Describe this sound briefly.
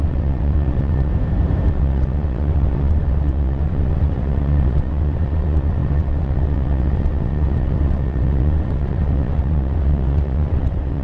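Cabin running noise inside a JR Kyushu 800 series shinkansen car: a steady low rumble with a faint high whine above it.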